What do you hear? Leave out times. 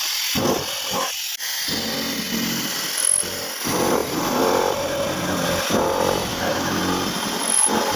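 CNC vertical machining centre face milling a rusty steel workpiece, the cutter running steadily through the metal.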